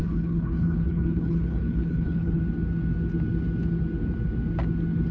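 Steady cabin noise inside a Boeing 737 airliner: jet engine and airflow noise with a constant low hum.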